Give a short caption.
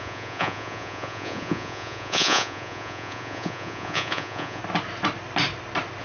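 A tarot deck being shuffled by hand: a few short card snaps.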